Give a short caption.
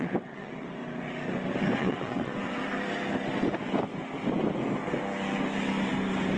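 Airboat's engine and air propeller running.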